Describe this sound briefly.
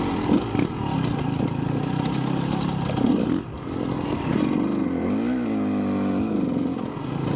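KTM enduro dirt bike engine revving up and down as it is ridden over a rough forest trail, with knocks and clatter from the bike over rocks and roots.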